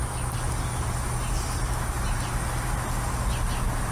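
Diesel locomotive engine running with a steady low drone as the train approaches, with a few faint bird chirps above it.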